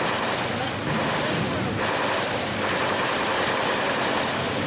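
Automatic gunfire in long, rapid bursts, a new burst starting about every second, easing off near the end.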